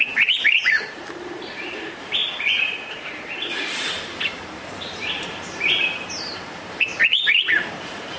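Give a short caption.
Red-whiskered bulbuls calling.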